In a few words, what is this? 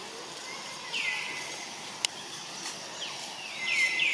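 bird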